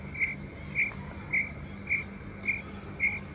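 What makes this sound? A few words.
cricket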